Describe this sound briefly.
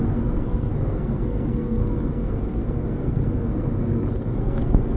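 Steady low road and engine rumble inside a car's cabin cruising at highway speed, picked up by a mirror dashcam's built-in microphone.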